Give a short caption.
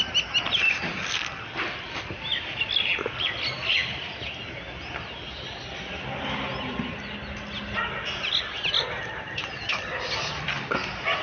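Small birds chirping and twittering in a chorus: short, high calls scattered throughout, several overlapping at times.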